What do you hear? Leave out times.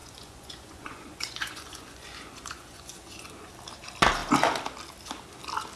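Chewing and biting into a crispy fried chicken wing close to the microphone.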